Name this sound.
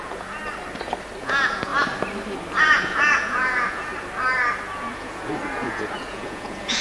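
bird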